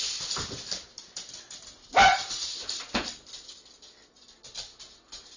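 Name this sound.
dog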